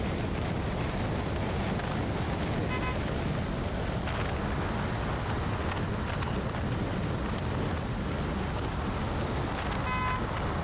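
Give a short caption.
Wind rush and road roar from a car-mounted camera at highway speed.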